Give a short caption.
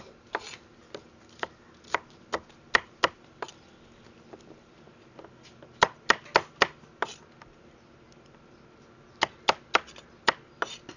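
Kitchen knife chopping vegetables on a wooden chopping board.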